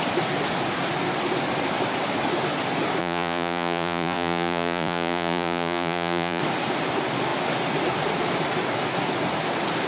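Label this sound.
ambient noise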